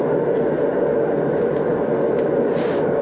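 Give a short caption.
TS8000 air/propane torch burning steadily into a Kaowool-lined stacked brick furnace, a constant rushing flame noise.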